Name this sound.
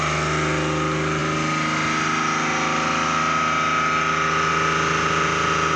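car engine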